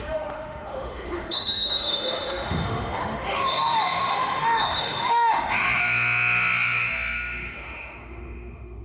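Gym scoreboard horn sounding for about a second and a half, then ringing out in the hall as it fades. Before it come a few short high referee's whistle blasts over voices.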